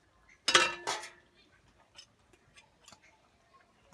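Metal utensil clanking against a cooking pot of stew: a loud clatter about a second in with a brief ring, then light scattered taps.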